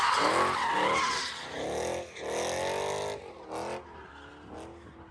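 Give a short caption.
A car doing donuts: tyres screeching in a long skid.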